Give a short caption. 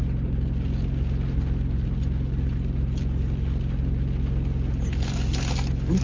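Car engine idling, a steady low hum heard from inside the cabin.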